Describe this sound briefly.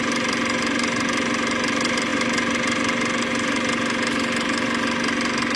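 A steady mechanical drone with a constant hum, unchanging throughout.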